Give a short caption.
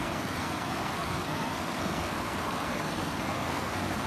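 Mountain stream rushing and splashing over rocks and boulders, a steady rush of water.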